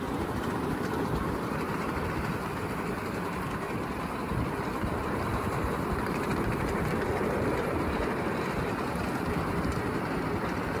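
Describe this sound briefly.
Ride-on miniature railway train running steadily along the track, heard from aboard, with the continuous rumble and clatter of its wheels on the rails.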